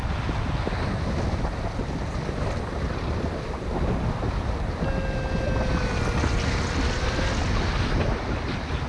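Airflow rushing over the microphone of a paraglider in gliding flight: a steady, low wind-noise rumble. A little past the middle, a faint thin tone sounds for a couple of seconds, sliding slightly down in pitch.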